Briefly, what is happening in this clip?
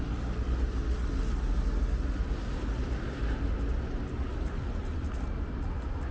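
Steady outdoor street noise: a low rumble of wind buffeting a small camera's microphone, with city traffic beneath it.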